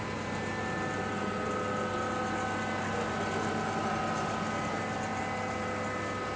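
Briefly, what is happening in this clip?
Electric airless spray machine for wall putty running, its motor and piston pump giving a steady hum with several held tones.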